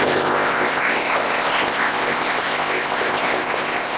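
Loud applause from an audience, many hands clapping together without a break.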